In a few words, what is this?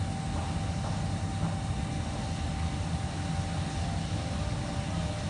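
fan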